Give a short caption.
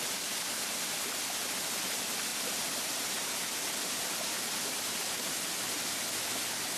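Small waterfall cascading over rock ledges into a stream: a steady rushing hiss of falling and splashing water.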